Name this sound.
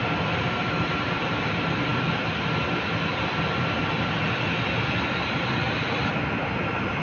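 centrifugal machine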